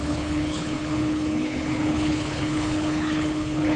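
A motor running with a steady hum at one pitch, over a background of noise.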